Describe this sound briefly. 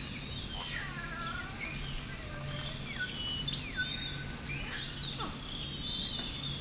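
Jungle ambience: a steady high insect drone with many bird calls whistling and chirping over it, and a low pulsing hum underneath.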